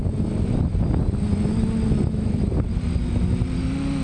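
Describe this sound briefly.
Drone's electric motors and propellers running in flight, a steady whirring hum whose pitch wavers up and down as the motors adjust speed.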